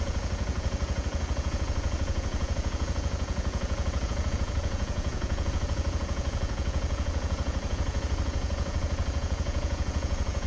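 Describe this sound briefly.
BMW G 650 GS single-cylinder motorcycle engine idling steadily while stopped in traffic.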